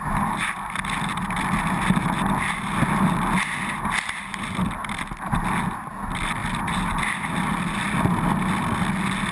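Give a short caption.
Skis sliding and scraping over packed snow at speed, mixed with wind rushing over the GoPro Hero2 camera mounted at ski level: a loud, steady rush of noise that swells and eases as the skier turns.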